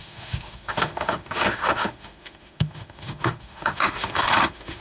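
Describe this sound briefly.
A cardstock card base being handled on a craft mat: paper sliding and rustling with light taps.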